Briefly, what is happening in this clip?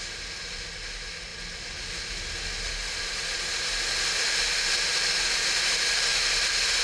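Wind rush and road noise on a camera mounted on the front bonnet of a Porsche 911 (996) driven at speed.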